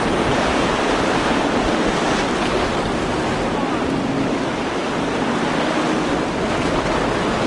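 Steady rush of waves and boat wake with wind noise on the microphone, a faint low engine hum showing through briefly around the middle.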